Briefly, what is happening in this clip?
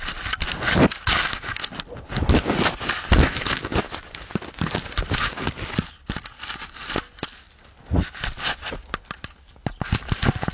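A dog chewing on an Arlo security camera right at its microphone: a dense run of crunching, scraping and clicking as teeth work over the camera's housing.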